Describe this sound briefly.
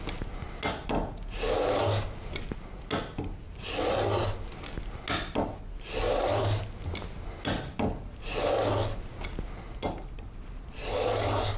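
A chisel clamped in a metal honing guide is rubbed back and forth on 320-grit sandpaper laid on a glass plate, grinding the bevel to remove the small nicks along the cutting edge.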